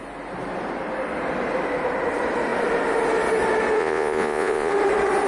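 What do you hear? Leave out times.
Metro train approaching the platform, its rumble growing steadily louder, with a motor whine that slides down in pitch as the train slows.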